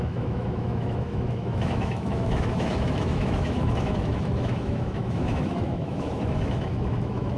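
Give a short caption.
Inside a 2004 New Flyer DE40LF hybrid bus under way.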